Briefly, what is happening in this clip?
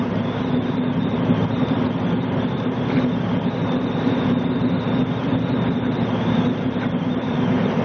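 Semi truck cruising at highway speed, heard from inside the cab: a steady drone of the diesel engine and tyre roar on the pavement, holding an even level throughout.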